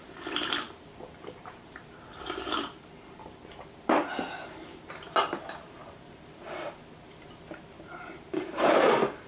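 Two sips from a mug, then the mug set down on a low wooden table with a sharp knock about four seconds in. After it come light clicks, clinks and scrapes of a spoon and chopsticks against ceramic bowls, busiest near the end.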